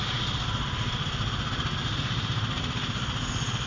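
Small gasoline engine of an antique-style ride car running steadily at low speed, a pulsing low putter with a constant high hiss over it.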